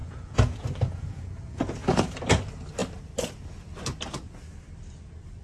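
Cabin door and its wooden fittings being handled: a string of sharp clicks and knocks, the loudest about half a second in, the rest spread over the next few seconds, over a low steady hum.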